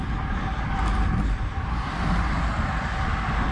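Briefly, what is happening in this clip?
Wind buffeting a handlebar-mounted action camera's microphone on a road bike riding at about 35 km/h on Roval Rapide CLX 64 carbon wheels, mixed with tyre noise on asphalt and a faint steady hum.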